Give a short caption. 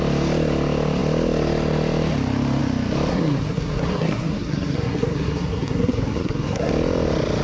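Yamaha WR250F dirt bike's four-stroke single-cylinder engine running under load, its pitch rising and falling as the throttle opens and closes.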